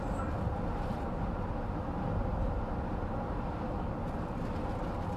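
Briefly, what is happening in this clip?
Steady road and engine noise of a moving car heard from inside the cabin.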